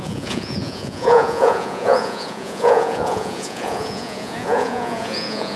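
A dog barking several short times about a second to three seconds in, with people talking and faint high bird chirps around it.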